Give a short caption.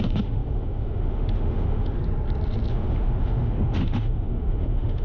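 Wind rumbling on an action camera's microphone during a bicycle ride on a paved path, with tyre noise.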